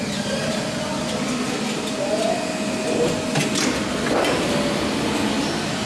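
SMW machine-room-less traction elevator finishing its run. A steady mechanical hum and whine, then a few sharp clicks and the car doors sliding open about two thirds of the way in.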